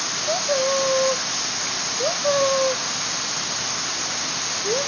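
Black bear cub calling: three short whining cries about two seconds apart, each a quick upward slide into a held note, over a steady hiss of falling water.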